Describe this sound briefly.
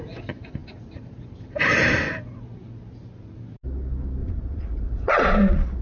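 Husky vocal sounds.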